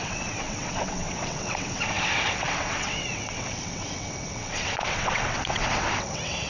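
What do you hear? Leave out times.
Birds calling in short repeated chirps over a steady high hiss.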